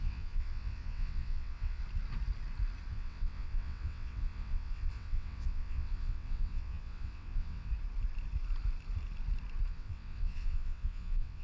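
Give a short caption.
Riding noise of a Brompton folding bicycle on a paved road, with wind rumbling on the camera microphone and a steady hiss.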